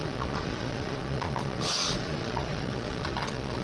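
A metal fork clicking lightly against a plastic food container and the pickle and beet slices in it, a handful of scattered taps, with one short hiss about two seconds in.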